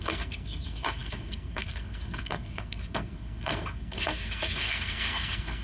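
Hockey stick blade knocking and clicking against a puck while stickhandling on a shooting pad and asphalt: irregular sharp knocks, the loudest about half a second in, with a short scrape near the end.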